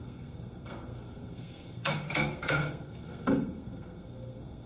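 A few faint metal clicks and knocks from a pipe wrench on a black iron gas pipe union as the union is tightened. There are about four of them, between about two and three and a half seconds in, with near silence around them.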